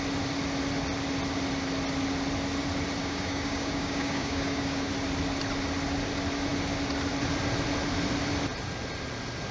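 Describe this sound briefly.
Airbus A320 flight deck in flight: a steady rush of airflow and air-conditioning noise with a constant low hum.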